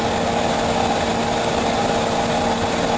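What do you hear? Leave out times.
Steady drone of a Cessna 172's engine and propeller inside the cockpit.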